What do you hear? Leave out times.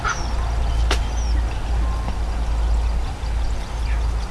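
Birds calling.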